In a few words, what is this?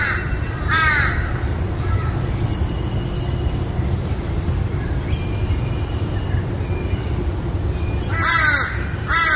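bird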